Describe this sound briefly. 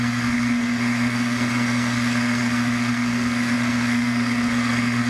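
Light aircraft's piston engine and propeller droning steadily in flight, with a constant low hum and wind rush over the outside-mounted camera.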